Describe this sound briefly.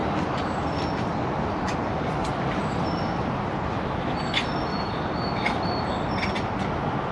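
Woodland ambience: a steady rushing background noise.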